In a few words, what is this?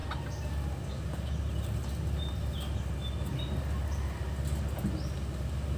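chicken wings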